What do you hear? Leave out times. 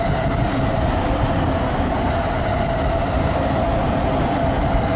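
A train going by.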